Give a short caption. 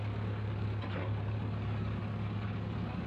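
An engine idling steadily with a low hum, likely a diesel tractor engine running at the market, with a few faint clicks.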